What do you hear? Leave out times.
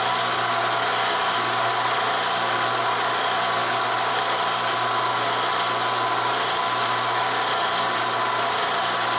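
Benchtop mill-drill running at a steady speed, its motor humming with a whine over it, loud.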